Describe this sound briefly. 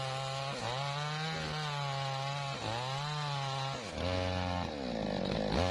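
Two-stroke chainsaw cutting into the trunk of a dead, dry teak tree, engine held high under load with its pitch wavering as the chain bites.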